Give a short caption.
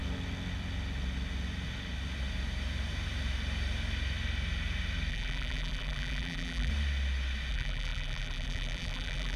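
Bellanca Decathlon's 150 hp four-cylinder Lycoming engine and constant-speed propeller running at climb power through a go-around, heard from outside the cabin with heavy wind rush over the microphone.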